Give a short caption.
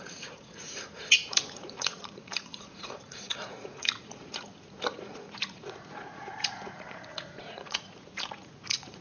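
Eating sounds: a fork and knife clicking and scraping on the plate as they cut into a large bakso meatball, mixed with chewing. Many sharp, irregular clicks.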